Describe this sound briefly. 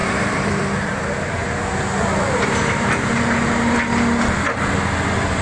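Diesel engine of a crawler excavator running steadily.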